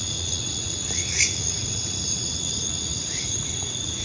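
Crickets trilling steadily and high-pitched in the night, with a few short chirps over the trill.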